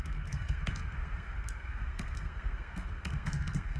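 Slow, irregular keystrokes on a computer keyboard as a short command is typed, one key at a time.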